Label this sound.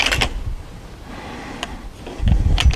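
shotgun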